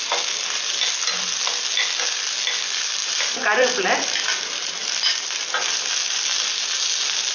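Shallots, garlic and dried red chillies sizzling in a little oil in a metal pot, with a metal spatula stirring and knocking against the pot repeatedly. About three seconds in, a brief pitched scrape of the spatula is the loudest sound.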